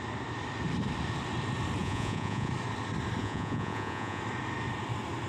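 Diesel engines of a truck-mounted concrete pump and the concrete mixer trucks beside it running steadily.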